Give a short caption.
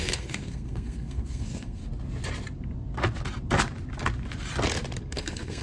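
Paper wrapping being handled: scattered rustles and crinkles with a few soft taps.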